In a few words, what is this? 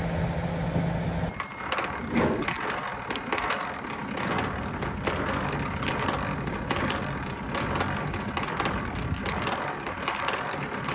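truck engine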